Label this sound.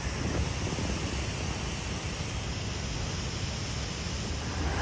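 ambient noise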